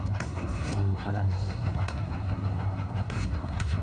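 A metal utensil stirring instant noodles in a stainless steel electric kettle of boiling water, knocking against the metal sides in a few sharp clicks, over the steady low rumble of the water boiling.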